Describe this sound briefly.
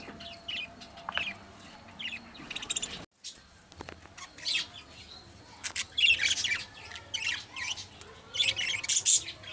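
Pet budgerigars chirping and chattering in quick, irregular chirps.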